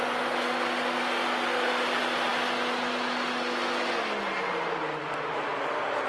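Class 91 electric locomotive standing at the platform with its onboard machinery running: a steady hum of several tones over a loud rushing noise. About four seconds in, the hum slides down in pitch as the machinery winds down.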